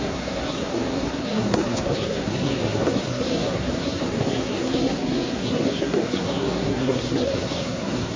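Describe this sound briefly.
A large crowd of racing pigeons crated in a transporter truck, cooing together in a continuous low murmur, with many short high chirps scattered over it.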